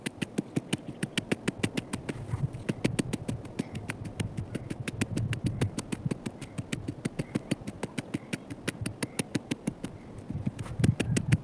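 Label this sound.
hammer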